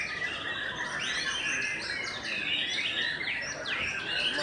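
Young white-rumped shamas (murai batu) singing in competition: a dense, unbroken tangle of overlapping whistles, rapid sweeping phrases and chattering notes from several birds at once.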